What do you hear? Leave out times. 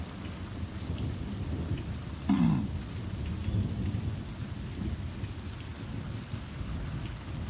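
Steady rain falling.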